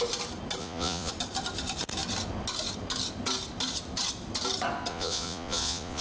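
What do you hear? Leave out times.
A utensil scraping and clinking against a stainless-steel bowl as thick, chunky marinade is scraped out into a saucepan of reduced red wine.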